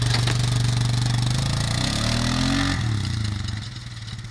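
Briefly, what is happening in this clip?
Polaris ATV engine idling with a fast, even beat.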